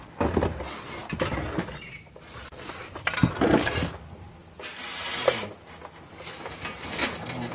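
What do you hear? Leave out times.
Scattered clicks, scrapes and rustling of hand work under a car while a brake line is being routed.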